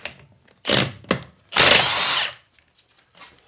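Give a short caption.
Milwaukee cordless impact wrench running in short bursts as it backs out bolts on a transfer case housing.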